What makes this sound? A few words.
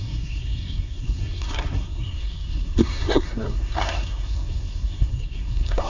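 river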